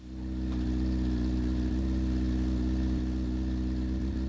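Engine of a home-built Locost Lotus Super 7-style roadster idling steadily; the sound comes up within the first half second and then holds an even note.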